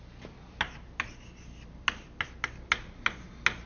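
Chalk writing on a blackboard: a string of sharp taps and short scratches as the chalk strikes and drags across the board, starting about a second in.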